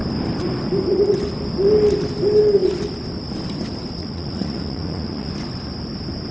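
An owl hooting a few times between about a half and two and a half seconds in, short hoots that rise and fall slightly in pitch, over a steady low night background.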